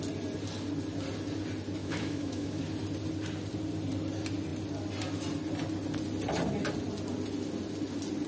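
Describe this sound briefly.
Chicken sizzling on a charcoal grill over a steady low mechanical hum, with a few knocks along the way.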